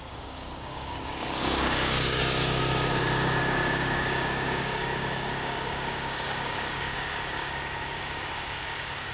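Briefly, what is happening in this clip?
Small motor scooters passing close one after another.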